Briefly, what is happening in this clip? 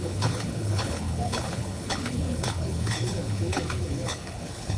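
Noodles and vegetables sizzling on a flat-top griddle as metal spatulas stir and scrape them, with frequent sharp taps of metal on the hot plate.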